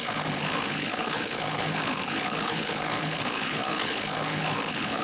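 Circular sock knitting machine being hand-cranked at a steady speed while it knits: a continuous mechanical clatter of the needles running through the cams, with light clicks about once a second.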